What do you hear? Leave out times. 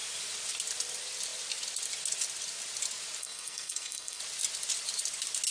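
Small, irregular metallic ticks and clicks as the bolts and screws of a Hangkai 3.6 hp outboard's lower engine cover are backed out by hand.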